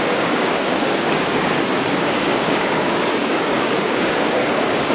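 Floodwater rushing and churning through a subway tunnel, a steady loud wash of turbulent water.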